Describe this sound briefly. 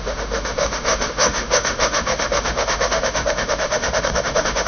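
Maru Pen dip nib scratching on notebook paper while hatching in ink.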